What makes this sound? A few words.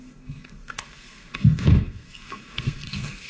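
glue gun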